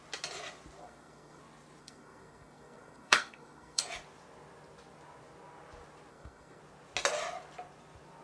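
A metal spoon knocking and scraping against a skillet as the cooked chicken is stirred and spooned out: two sharp clinks about three and three and a half seconds in, and a longer scraping clatter near the end, with quiet between.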